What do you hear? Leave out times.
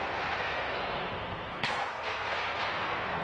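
Artillery howitzers firing.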